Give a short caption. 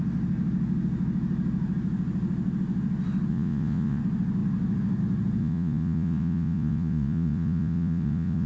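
Passenger train running along the track, heard from inside the carriage: a steady low rumble that holds an even level throughout.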